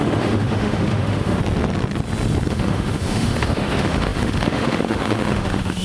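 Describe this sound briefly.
Electric motor and propeller whine of an FPV aircraft, heard from its onboard camera.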